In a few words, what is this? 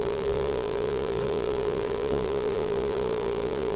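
electrical hum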